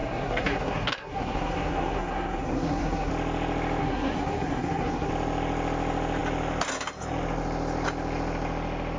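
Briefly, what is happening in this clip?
A John Deere 1025R's three-cylinder diesel engine running steadily while the backhoe's hydraulics are worked.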